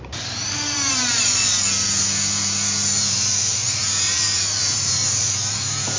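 Small electric rotary tool starting up and working on the rusty steel receiver of an air gun, a high hiss of the attachment on the metal over a motor whine that sags and picks up again as it is pressed on and eased off.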